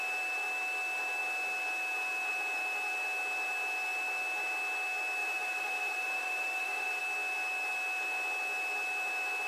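Helicopter in cruise flight heard through the headset intercom: a steady hiss of cabin noise with a high-pitched whine held on one note, and no deep rumble.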